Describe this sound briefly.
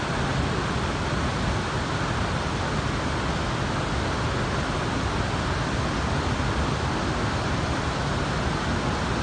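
Waterfall pouring down a rocky gorge: a steady, even rush of falling water.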